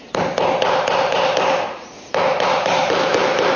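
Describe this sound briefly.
Wooden plant-stand parts knocked and tapped together by hand, with scattered short knocks.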